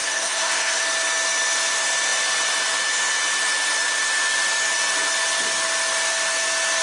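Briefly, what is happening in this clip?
Router spindle of a Pro Vario vertical CNC milling machine running and cutting a plywood sheet, with dust extraction on the cutter: a steady high whine over a hiss.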